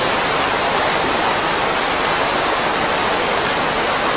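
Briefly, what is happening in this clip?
Loud steady hiss like static or rushing water, with no pitch or rhythm.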